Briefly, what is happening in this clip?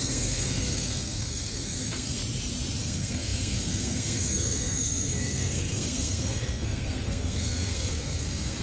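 Norfolk Southern double-stack intermodal freight train rolling past at close range: a steady heavy rumble of wheels on rail, with thin high-pitched wheel squeal coming and going above it.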